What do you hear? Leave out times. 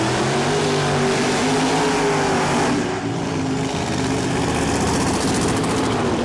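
Drag-race car engines running loud at the strip, revving with the pitch rising and falling as a car launches and pulls down the track. A steady drone follows.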